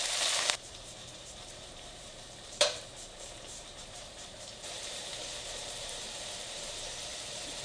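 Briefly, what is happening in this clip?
Poplar fieldcap mushrooms frying in hot cooking oil in a nonstick pan, a steady sizzle.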